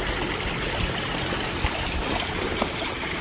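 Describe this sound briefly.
Steady rush of flowing water, unchanging throughout.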